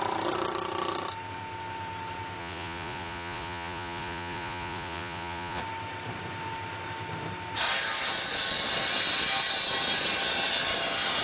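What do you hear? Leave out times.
Table saw cutting a bark-covered log.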